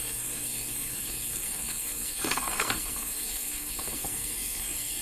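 Small DC gear motors of a robot car kit running steadily in the background, a low even hum, with a brief handling sound about two and a half seconds in.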